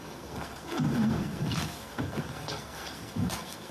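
Scattered knocks and clicks of household items being handled and set down, the loudest a thump about a second in.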